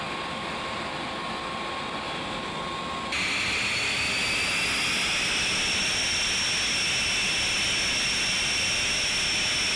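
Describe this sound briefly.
Military jet engines running on the ground: a turbine whine over steady hiss.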